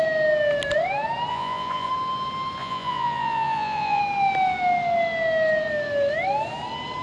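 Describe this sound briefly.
Lock warning siren at a dam wailing in a slow cycle: each wail rises quickly, holds high.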